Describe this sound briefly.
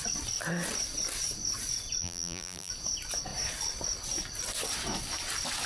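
Insects chirping in a steady, fast, high-pitched pulse.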